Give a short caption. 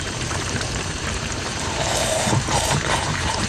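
Rice and chicken gizzards simmering in broth in a non-stick pot, bubbling and popping steadily, while a silicone spatula stirs gently through the wet rice.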